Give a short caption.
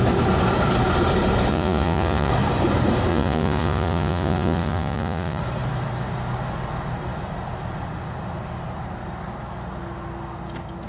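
Class 37 diesel locomotive 37402, with its English Electric V12 engine, hauling a passenger train over the crossing.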